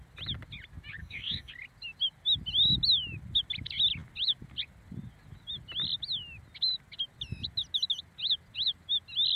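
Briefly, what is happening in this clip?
Crested lark singing: a long, fast run of fluid, warbling whistled phrases, high-pitched.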